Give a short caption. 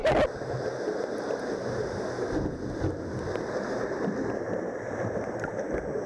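Sea water churning, sloshing and bubbling around an underwater camera in a surging rock channel, heard muffled through the water. It opens loud and turbulent, settles into a steadier rushing hiss.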